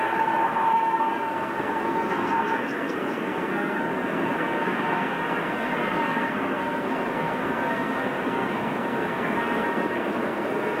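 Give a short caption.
Airbus A380's four Engine Alliance GP7200 turbofans spooling up for takeoff.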